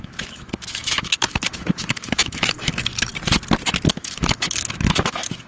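Primed aluminum bulkhead parts and clecos handled on a workbench: a run of irregular small clicks and taps, with clecos being set into the rivet holes with cleco pliers near the end.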